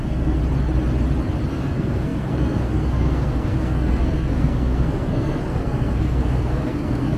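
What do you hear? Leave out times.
A river tourist boat's engine running with a steady low rumble, mixed with a haze of wind and water noise on the open deck.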